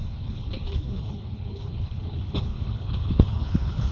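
Low wind rumble on the microphone outdoors, with a few faint handling clicks near the end.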